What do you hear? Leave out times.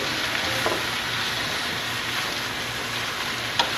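Sliced bottle gourd sizzling as it is stir-fried in hot oil, with a wooden spatula now and then knocking and scraping against the pan.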